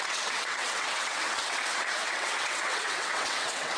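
Audience applauding: many hands clapping, steady and loud.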